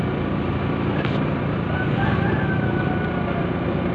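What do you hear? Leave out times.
A small motor vehicle's engine running steadily at an even speed, with road and wind noise, as heard from a moving vehicle.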